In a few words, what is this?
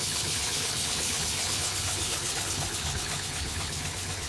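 sieve shaker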